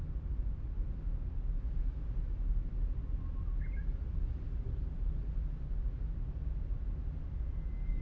호도_small island, small birds, strong swell, heavy shipping...
대한민국